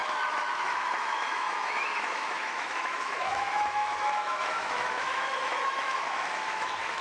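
Sustained applause from a theatre audience and the dancers on stage, dense and steady, welcoming a teacher as she is called up.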